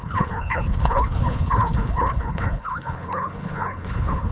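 A pack of deer-driving hounds baying and yelping in chorus, many short rising-and-falling cries overlapping one another as they run a deer. Under it is a steady low rumble.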